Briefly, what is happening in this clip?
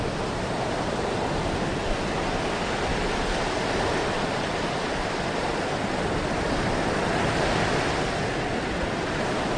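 Ocean surf breaking on a sandy beach.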